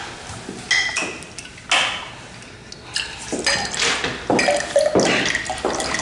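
A drink poured from a bottle into a glass, with a few sharp glass knocks and a clear clink along the way.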